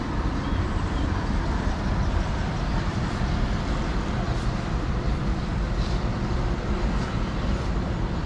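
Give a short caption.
Steady road traffic noise: a constant low rumble of trucks and cars on the roads and bridge below, with a few faint short higher sounds now and then.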